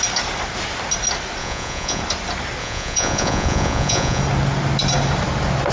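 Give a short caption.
Repair-shop background: scattered light clicks and taps.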